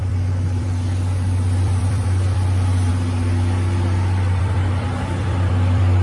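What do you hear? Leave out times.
Train of passenger coaches rolling slowly past.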